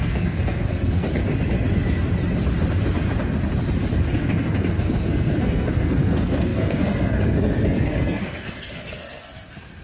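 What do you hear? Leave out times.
Double-stack intermodal freight train's well cars rolling past.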